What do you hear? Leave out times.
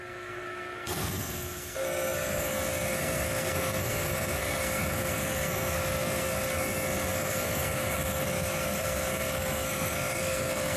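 Electric pressure washer running: a steady motor hum over the hiss of the water spray hitting the car's body panels.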